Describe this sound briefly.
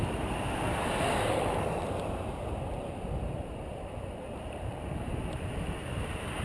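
Wind buffeting the microphone of a bicycle-mounted action camera while riding, a steady low rumble.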